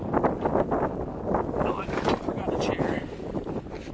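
Wind rumbling on the microphone, with indistinct voices in the background.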